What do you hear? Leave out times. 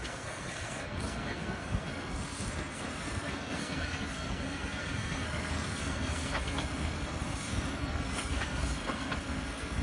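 TTC subway train running past on open-air track, a loud steady rail noise.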